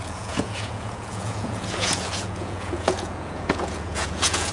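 Footsteps in work boots on a stone deck: a few scattered scuffs and knocks, over a steady low machine hum.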